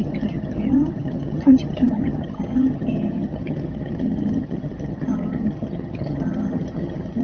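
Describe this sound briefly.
Ramyeon and dumplings boiling hard in a small electric pot, a steady crackling, bubbling hiss.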